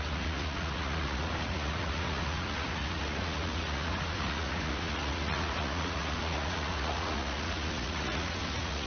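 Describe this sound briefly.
Steady rushing roar of dust-laden air blowing out of an underground mine's ore-pass draw point, driven by the piston effect of falling ore, with a low hum underneath.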